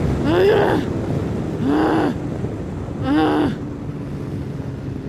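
Wind rushing over the microphone on a moving sport motorcycle, with the engine running underneath. A woman gives three short frightened cries, each rising and then falling in pitch.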